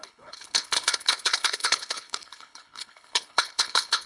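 Paintball markers firing in rapid strings of sharp pops, about nine shots a second, with a pause of about a second between two bursts.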